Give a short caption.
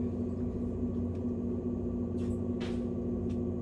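Cabin noise inside a JR 485-series electric train leaving a station and running on: a steady rumble with a constant hum, broken by a few scattered sharp clicks.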